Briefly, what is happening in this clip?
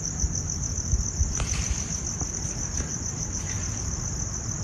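Crickets trilling steadily, one continuous high-pitched trill, over a low rumble of wind on the microphone.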